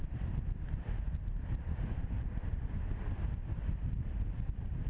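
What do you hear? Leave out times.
Audi TT-S turbocharged four-cylinder engine and exhaust cruising at a steady speed, a deep steady rumble mixed with wind buffeting on an outside-mounted camera's microphone.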